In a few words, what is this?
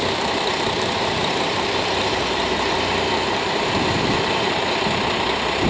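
diesel railcar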